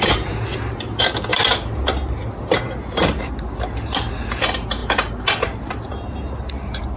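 Light metallic clicks and taps, a dozen or so at uneven intervals, as the chain adjuster plate and adjuster bolt are fitted back by hand onto the swingarm end of a Sinnis Terrain 125 motorcycle. The loudest click comes about one and a half seconds in, over a low steady background rumble.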